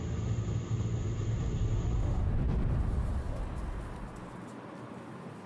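Street traffic: a steady low rumble that swells about halfway through as a vehicle passes, then fades away.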